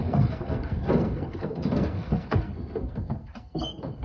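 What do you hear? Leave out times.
Black Hereford cattle loading into a metal livestock trailer: a steady run of irregular hoof clatters, knocks and rattles on the trailer floor and panels.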